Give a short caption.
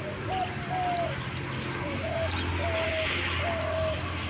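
A bird calling faintly.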